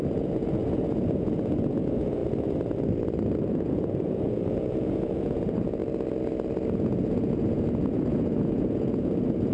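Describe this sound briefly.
Paramotor engine and propeller running steadily in flight.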